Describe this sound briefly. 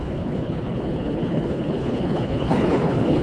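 R160 subway train pulling into the station and braking to a stop: a rumble of wheels on rail that swells as it arrives and eases as it slows. Over the rumble, high steady whines step from one pitch to another.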